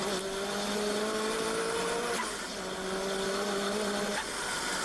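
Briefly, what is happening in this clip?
Supercharged engine of a Sylva Phoenix sprint car at full throttle, heard onboard.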